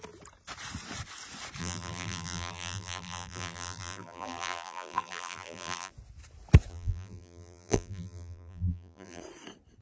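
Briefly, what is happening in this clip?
Handling and scraping of stone and wood.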